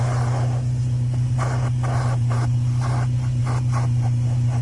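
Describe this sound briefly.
Fujihama 1200 W wet/dry vacuum cleaner running with a steady low hum, its hose nozzle sucking and scraping over car floor carpet, with irregular crackles and rattles as dirt is drawn up.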